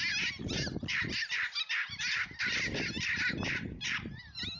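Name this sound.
dog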